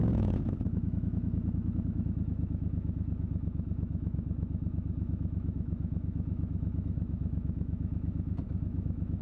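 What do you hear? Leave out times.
Triumph Scrambler 1200 XC's parallel-twin engine running at low road speed, mostly on a steady light throttle.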